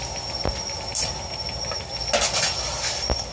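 Steady high-pitched drone of night insects, with two sharp knocks, one about half a second in and one near the end, and a couple of brief hiss-like rushes in between.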